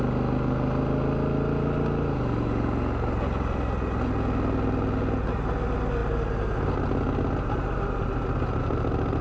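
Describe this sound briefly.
Honda Rebel 1100's parallel-twin engine pulling away.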